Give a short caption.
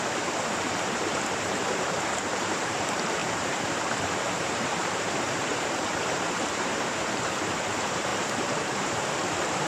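Steady rush of a flowing stream, water running without a break.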